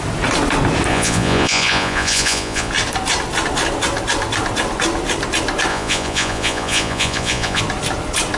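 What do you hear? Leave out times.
Steel arms and clamp fittings of a manual screen printing press clanking and knocking as they are handled and fitted.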